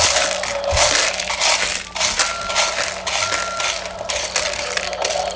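Small dyed dried beans rattling as a child's hands scoop and pour them between a plastic basket and a plastic toy garbage truck's bin, an irregular rustling clatter.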